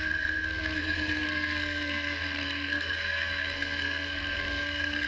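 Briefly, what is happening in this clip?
Radical racing sports car's engine heard from the cockpit at racing speed in third gear.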